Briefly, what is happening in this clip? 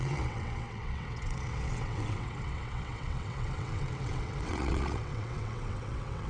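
Diesel engines of excavators and farm tractors running steadily, with scattered knocks and clatter as the excavator bucket dumps soil into a tractor trailer.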